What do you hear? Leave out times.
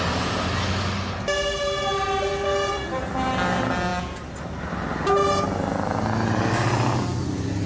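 Heavy truck engine pulling past.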